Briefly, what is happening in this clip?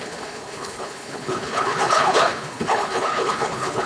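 Small metal clicks and scrapes of a bolt and flat washers being handled and threaded by hand into a steering box frame brace.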